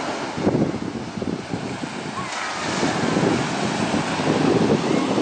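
Small waves breaking and washing up a sandy beach, with wind buffeting the microphone in uneven gusts.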